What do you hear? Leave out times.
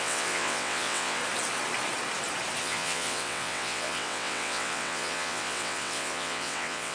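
Heavy rain falling steadily as a dense, even hiss.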